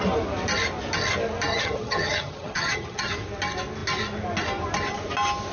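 Metal spatula scraping and tapping against a hot iron tawa in repeated strokes, two or three a second, some with a short metallic ring, as it turns and chops onion-tomato masala that sizzles steadily in the oil.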